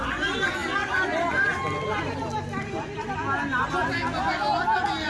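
Many voices of players and spectators talking and calling out at once, overlapping into a continuous chatter with no single clear speaker.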